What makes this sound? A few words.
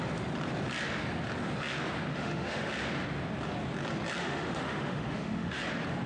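ATV engine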